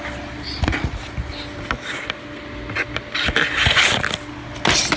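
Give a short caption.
Handling noise.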